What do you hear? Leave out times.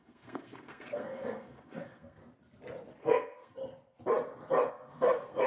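Dogs barking in rough play, a Shar Pei and a Boston Terrier romping together.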